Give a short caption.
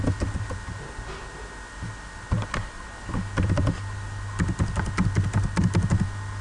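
Computer keyboard being typed on in irregular runs of keystroke clicks, over a steady low hum.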